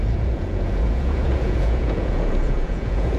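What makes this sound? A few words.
jeep engine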